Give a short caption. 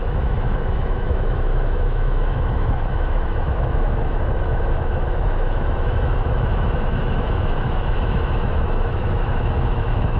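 Onboard sound of a 13 hp single-cylinder rental kart engine running hard, its pitch rising and falling as it revs through the corners, under heavy wind rush on the microphone.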